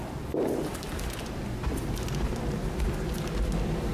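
Footsteps climbing carpeted stairs: a dull thud about half a second in, then fainter steps.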